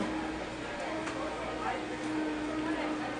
wow. a busy noontime at everyones favorite cafe: CAFE FINA. blanca rests out in the parking lot as chinqi really nails this one.
28 June 2018, 11:54